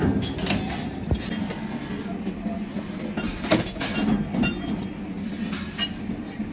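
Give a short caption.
Sheet steel being cut into trowel-blade blanks on a bench shear: irregular sharp metal clanks as the blade comes down and cut pieces drop onto the metal pile, over a steady low hum.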